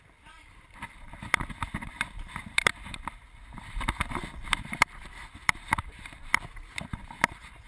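Handling and rubbing noise from a GoPro strapped to a dog as it jostles about: irregular sharp clicks and knocks over a low, uneven rumble.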